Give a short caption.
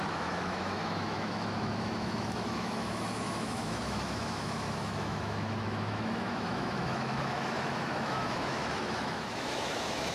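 FDNY fire engine's heavy engine running as it pulls out into city traffic.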